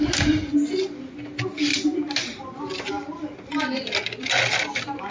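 Tray of a slim Cocopa external USB DVD drive being opened and a DVD laid on it and pressed onto the centre hub: a scattered series of light plastic clicks and taps.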